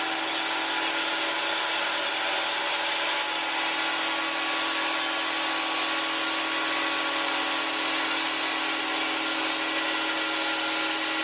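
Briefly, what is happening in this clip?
Güde GADH 200 combined jointer/thickness planer running, its 1250 W motor driving a two-knife cutterhead at a steady, loud whine.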